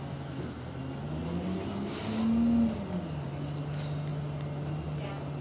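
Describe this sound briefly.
Alexander Dennis Enviro200 MMC single-deck bus's diesel engine heard from inside the moving bus.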